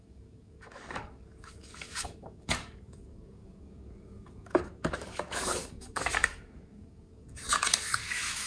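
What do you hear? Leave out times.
Paper instruction manual and loose printed sheets rustling and crinkling as pages are turned and handled, in irregular bursts with a few sharper snaps of paper.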